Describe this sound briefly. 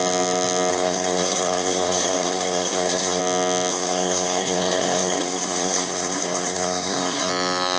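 AC TIG welding arc on aluminum pipe during the root pass: a steady, loud buzz made of many stacked tones.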